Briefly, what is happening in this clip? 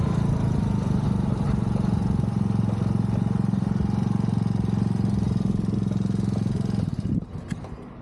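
Small engine of a motorized BMX bike running steadily under way.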